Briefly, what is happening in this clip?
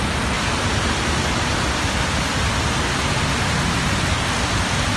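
Waterfall rushing, a steady, unbroken wash of falling water.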